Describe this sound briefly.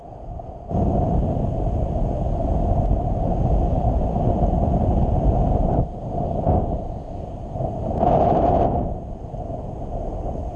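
Wind from a paraglider's flight buffeting the camera microphone.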